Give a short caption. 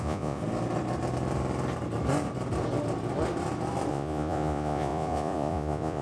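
A drift car's engine running steadily, with people talking around it.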